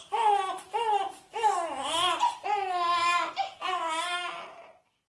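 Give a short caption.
Infant crying hard.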